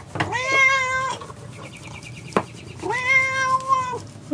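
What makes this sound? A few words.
cat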